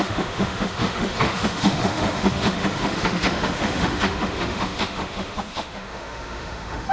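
Steam tank locomotive pulling away, its exhaust beats coming about three times a second and fading as it draws off. Near the end a steady high whistle-like tone starts suddenly.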